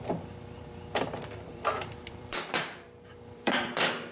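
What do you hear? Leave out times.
Sharp metal clicks and clinks of a wrench on the rocker-arm jam nut of a Kohler Courage XT engine's valve train, a few with a short ring, as the nut is loosened.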